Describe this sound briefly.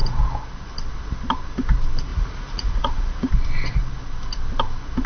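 Irregular clicks of a computer mouse and keyboard, scattered unevenly, with a few low soft thumps among them.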